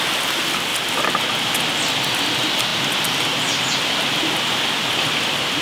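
Smoked salt grains sprinkled onto a raw pork tomahawk steak on a wooden board, heard as faint scattered ticks over a steady outdoor hiss.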